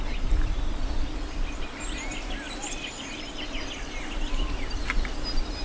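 Several small birds chirping and calling, many short rising and falling notes, over a steady low rumble.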